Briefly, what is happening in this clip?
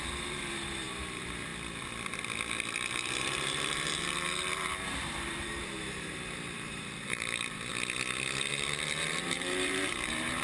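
Pit bike's small single-cylinder engine heard on board at full race pace, its pitch rising and dropping back over and over as the rider accelerates out of bends and rolls off into the next ones.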